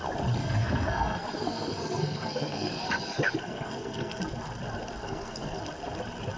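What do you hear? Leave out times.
Underwater gurgling of a diver's air bubbles, heard through the camera in the water.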